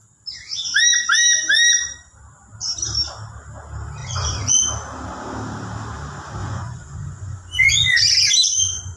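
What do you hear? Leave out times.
Lory (nuri) giving short, shrill, rolling whistled calls in bouts, often three or four quick notes in a row.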